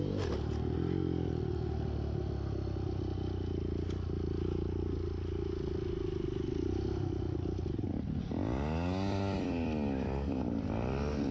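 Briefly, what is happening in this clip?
A pit bike's small single-cylinder engine runs under the rider as it is ridden around a dirt track.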